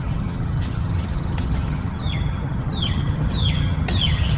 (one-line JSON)
{"title": "Pendergrast Park, Chrysler Dr NE, Atlanta, GA, USA - Small Wooded Trail", "date": "2021-01-23 16:11:00", "description": "A tiny neighborhood park with a dog trail. This recording was taken in the woods near the end of the trail. Lots of birds are heard in this recording. Airplanes and traffic in the background are also present. Plant matter can be heard dropping from the trees as the birds fly by.\n[Tascam DR-100mkiii & Primo EM-272 omni mics w/ improvised jecklin disk]", "latitude": "33.84", "longitude": "-84.30", "altitude": "304", "timezone": "America/New_York"}